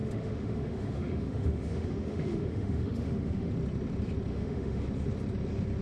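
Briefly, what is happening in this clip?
Heard from inside a 2007 MCI D4500CL coach.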